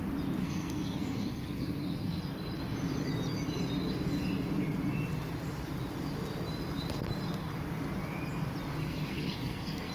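Outdoor ambience: a steady low background noise with short, high bird chirps scattered throughout. A single sharp click about seven and a half seconds in, and a brief cut to silence near the end.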